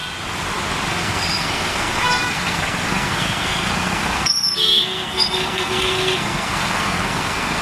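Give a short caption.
Slow traffic on a waterlogged city road: a steady wash of engines and tyres through standing water, with short horn toots several times.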